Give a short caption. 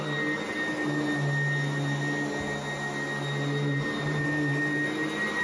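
Sanitaire vacuum cleaner running steadily while vacuuming carpet, with a steady high motor whine over a lower hum that wavers slightly.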